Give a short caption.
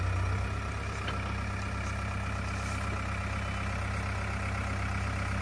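JCB 3DX backhoe loader's four-cylinder diesel engine running, its pitch and loudness shifting several times as the machine works.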